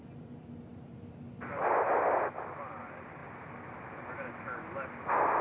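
Two bursts of radio static hiss on the space shuttle's air-to-ground radio loop, each cutting in and off abruptly: the first about one and a half seconds in and under a second long, the second starting near the end.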